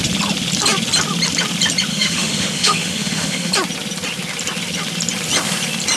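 A flock of male sharp-tailed grouse displaying: a steady low, rapidly pulsing rattle from the dancing birds, overlaid with many short clucking and cackling calls and sharp clicks, and a few quick falling calls.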